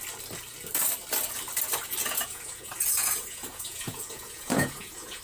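Kitchenware (pots, dishes and cutlery) clinking and clattering in a few separate knocks as it is handled, with some water splashing.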